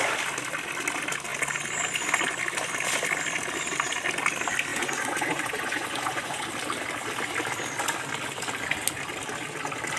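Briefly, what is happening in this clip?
Water running and gushing steadily, a constant rush with no break.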